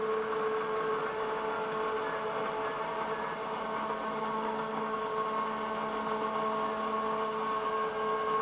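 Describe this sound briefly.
CNC router spindle running at full speed with a steady whine while its bit engraves the cover of a vape box mod, cutting about five thousandths deep.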